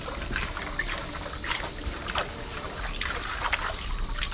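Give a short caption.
Repeated small splashes and trickling at the water's surface as a lure is reeled back on a baitcasting outfit, with bass swirling around it, over a steady high hiss.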